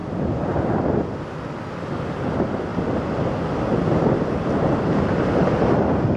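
Semi truck's diesel engine running close by, a steady noisy rumble with wind noise on the microphone.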